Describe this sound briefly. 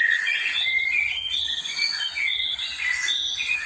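A chorus of songbirds, many short high chirps and whistled phrases overlapping without pause.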